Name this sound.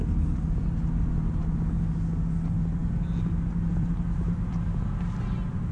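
race engines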